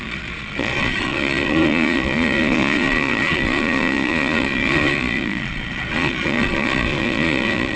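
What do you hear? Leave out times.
Kawasaki KX250F motocross bike's single-cylinder four-stroke engine, heard close up from on the bike, revving up and dropping back over and over as it is ridden hard around a dirt track.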